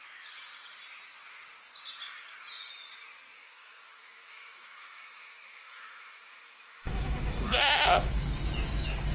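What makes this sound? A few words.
sheep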